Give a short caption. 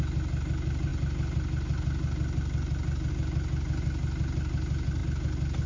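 Truck engine idling steadily, a low, even throb that does not change.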